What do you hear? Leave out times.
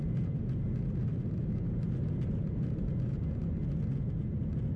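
Boeing 737-900ER's CFM56-7B turbofan engines at takeoff thrust, heard inside the cabin from a seat over the wing: a loud, steady low rumble as the airliner rolls down the runway, lifts off and climbs.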